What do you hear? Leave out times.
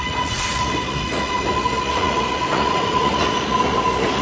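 New York City subway train on the Lexington Avenue line running past on the tracks.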